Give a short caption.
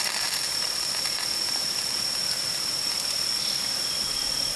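Insects singing in the woods: one steady high-pitched drone that never breaks.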